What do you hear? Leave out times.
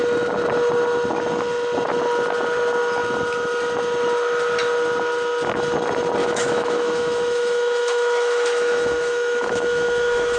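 Motorized bifold hangar door opening: a steady motor hum, with scattered creaks and clicks from the metal door panel and hinges as it folds up.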